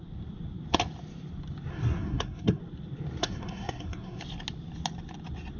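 Scattered light clicks and rattles of small parts and hand tools being handled while a weatherproof outlet cover's hinge pin is worked loose, with a brief scraping rustle about one and a half seconds in.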